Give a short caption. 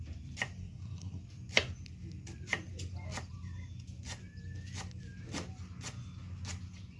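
A knife chopping food on a cutting board.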